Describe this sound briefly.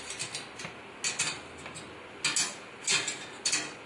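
Steel open-end spanner clicking against a nut and the cast-iron sewing machine treadle stand as the nut is tightened in short turns, the spanner refitted on the nut each time.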